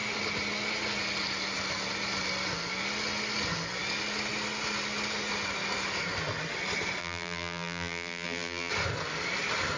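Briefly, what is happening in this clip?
Countertop blender with a glass jar running continuously, pureeing rehydrated guajillo chiles with garlic, sauces and olive oil.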